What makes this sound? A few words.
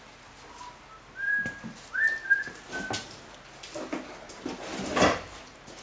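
tie rods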